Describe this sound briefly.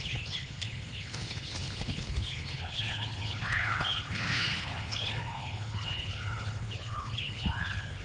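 Indian ringneck parakeets chirping in many short, high calls over a low outdoor rumble.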